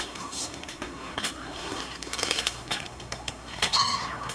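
Scattered light clicks and rustling of things being handled, then near the end a short kitten mew rising and falling in pitch, played back from a kitten video.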